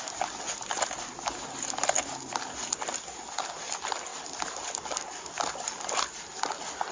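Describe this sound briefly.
Footsteps of a person walking along a concrete sidewalk, picked up by a body-worn camera: a steady run of irregular knocks and clicks.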